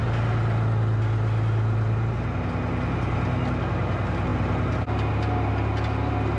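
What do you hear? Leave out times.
Farm tractor engine running steadily while driving.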